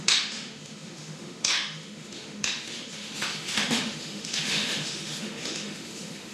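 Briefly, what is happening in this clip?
Hands rummaging through a basket: irregular clicks and clatter over a rustling, crackling sound, with a few sharper knocks.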